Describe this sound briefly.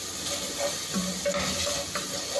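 A spoon stirring in a metal cooking pot, clinking and knocking irregularly against its sides with a short ring, over a steady sizzle of food frying in the pot.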